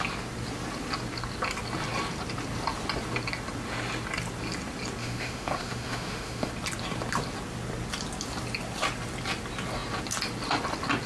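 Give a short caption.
A person biting into and chewing battered fried seafood, with many short, sharp crunchy clicks scattered throughout.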